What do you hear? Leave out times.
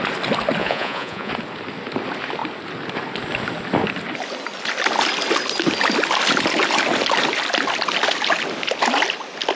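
Shallow creek water running over stones.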